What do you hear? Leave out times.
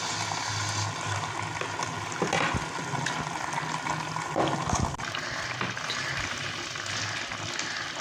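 Potato and onion masala frying in mustard oil in a clay pot, sizzling steadily under fresh tomato puree.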